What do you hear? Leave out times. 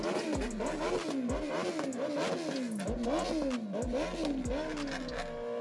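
A performance engine revved again and again in quick blips.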